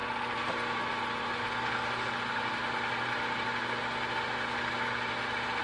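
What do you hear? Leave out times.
Milling machine spindle switching on and running steadily at constant speed while a drill bit bores a hole 1 inch deep in an aluminum bar.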